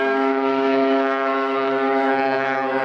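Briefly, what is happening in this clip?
Cruise ship's horn sounding two long, steady blasts.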